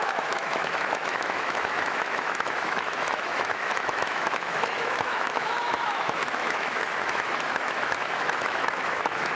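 Theatre audience applauding: many hands clapping together at an even level.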